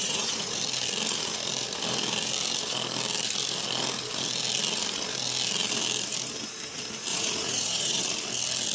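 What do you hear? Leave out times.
Electric hand mixer running steadily, its beaters whisking eggs and sugar into a thick, fluffy foam in a bowl.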